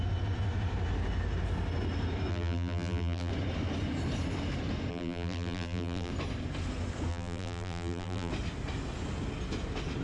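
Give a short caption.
Diesel-hauled passenger train passing close by.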